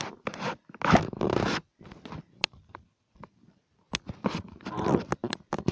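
Handling noise from a phone being moved about: irregular scratchy rubbing against fabric, with sharp clicks and knocks.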